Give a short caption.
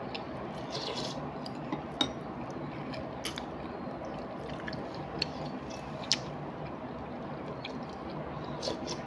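Eating a bowl of laksa noodles: scattered wet slurping and squishing of noodles and soup, with occasional light clicks of chopsticks against the ceramic bowl, over a steady background hum.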